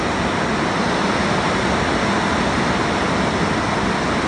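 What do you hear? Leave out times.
Heavy tropical rainstorm: a steady roar of downpour and wind.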